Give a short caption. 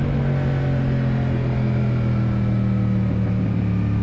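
Yamaha MT naked motorcycle's engine heard from the rider's seat, its revs rising and falling over and over as it accelerates out of bends and rolls off into the next.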